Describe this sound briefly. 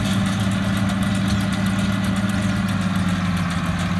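International Harvester tractor's diesel engine running steadily under load while pulling a Vermeer 504N round baler through windrowed hay.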